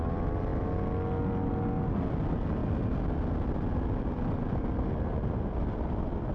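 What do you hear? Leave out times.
Motorcycle engine heard from on board at speed under heavy wind rush.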